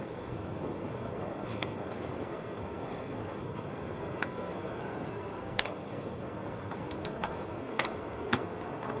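Scattered sharp clicks and small knocks from an Allen key working the screws of a motorcycle's plastic fairing panel and from the panel being handled. There are several clicks, most of them after about four seconds, over a steady background hiss.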